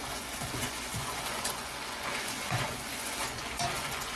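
Mushrooms sizzling in a pan as they are stirred: a steady hiss, with a few knocks of the stirring utensil against the pan, two louder ones in the second half.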